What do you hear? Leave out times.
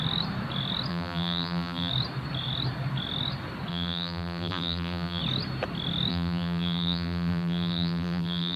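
Pond-side animals calling.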